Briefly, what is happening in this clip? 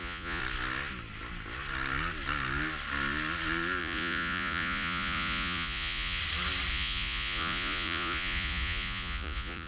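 A 450cc four-stroke motocross bike engine, heard from the rider's helmet, revving up and backing off over and over as it is ridden hard around the track, with wind rush on the microphone.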